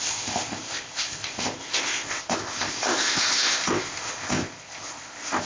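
Cardboard box and plastic packaging handled by hand while being unpacked: rustling with irregular knocks and taps, and a louder spell of rustling about three seconds in.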